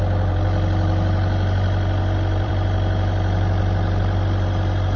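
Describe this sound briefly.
2008 Bobcat T320 compact track loader's diesel engine idling steadily.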